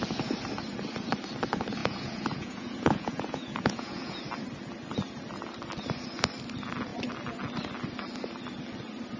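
Puppies suckling at their mother's teats: faint, irregular wet smacking and clicking, with a few sharper clicks.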